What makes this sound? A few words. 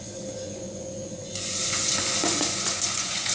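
frying oil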